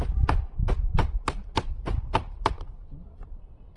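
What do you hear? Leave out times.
Knife chopping into a piece of firewood.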